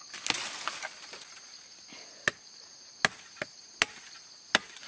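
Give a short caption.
Machete blows chopping and splitting a bamboo stem: many sharp, irregularly spaced strikes with a woody splintering crack. A steady high insect drone runs underneath.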